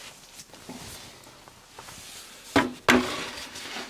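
Two wooden knocks near the end, about a third of a second apart, the second the louder: a wooden platform carrying a hinge boring jig being set down on a drill press table. Faint handling rustles come before them.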